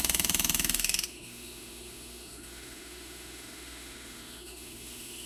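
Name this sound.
engraving tool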